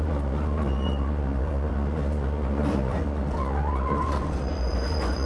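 Oigawa Railway Ikawa Line train running on the rails, a steady rumble with occasional clicks. About four and a half seconds in, a high steady wheel squeal sets in.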